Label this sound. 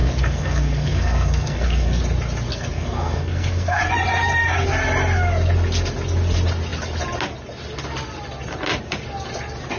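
rooster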